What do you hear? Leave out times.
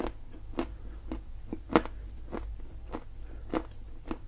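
Close-up crunching as a person bites and chews a lump of Chuya edible clay: a steady run of sharp, crisp crunches, with a few louder bites.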